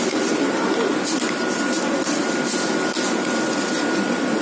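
A few scattered light clicks and taps as plastic attachment parts are handled and fitted against the metal head of an electric meat grinder, over a steady background hum.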